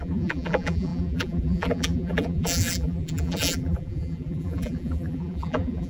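Hand ratchet clicking in short, irregular runs as it snugs the headlamp's retaining screws down to a light nip, over a steady low rumble.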